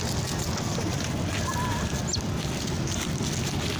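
Dry leaf litter rustling and crackling underfoot, over a steady low rumble, with two brief high chirps near the middle.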